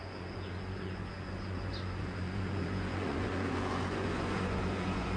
Birdsong, Traffic Sound
Zoom H2n MS +XY